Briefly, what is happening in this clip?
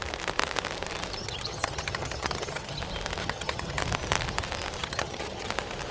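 Rain falling, with many small drop ticks over a low, steady rumble.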